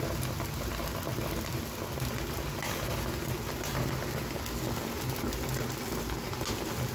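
Charcoal fire in a clay stove crackling and sizzling under a whole chicken roasting above it, as melting butter drips onto the coals. Scattered sharp pops, the loudest about three seconds in.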